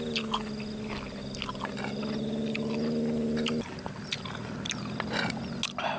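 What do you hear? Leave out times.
An engine runs steadily in the background.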